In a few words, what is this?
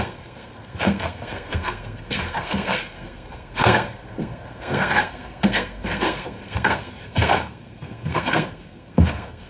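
trowel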